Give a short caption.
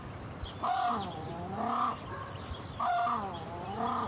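Crested grebes calling.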